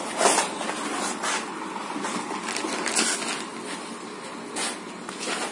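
Plastic fertilizer packets and a sack rustling and crinkling as powder is shaken out onto a compost heap, with about five short, sharp crackles spread among the softer rustling.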